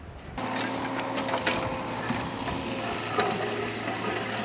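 Small excavator's engine running with a steady hum, with a few sharp knocks over it. The hum cuts in abruptly about half a second in, after a low wind-like rumble.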